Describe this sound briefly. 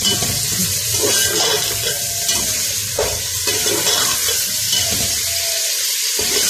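Mutton pieces sizzling as they are browned in hot oil in a metal pot.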